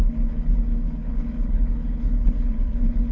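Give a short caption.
Fiat 1200 Spyder's four-cylinder engine running under way at road speed, with tyre and road noise and a heavy low wind rumble on the open car's microphone.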